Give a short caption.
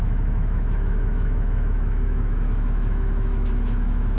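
Fishing boat's engine running steadily while underway.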